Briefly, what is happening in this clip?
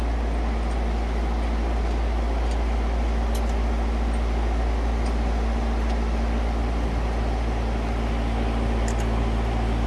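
Steady low hum of running machinery, with scattered light clicks and small metal knocks from hand work on a fan motor's terminal box and lead wires.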